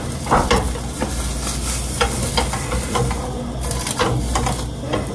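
Egg frying in a skillet, a steady sizzle, with a few light taps and knocks from food being handled, the loudest about half a second in.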